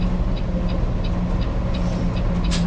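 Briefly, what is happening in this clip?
Semi-truck engine and road noise while driving: a steady low engine tone that shifts in pitch a few times.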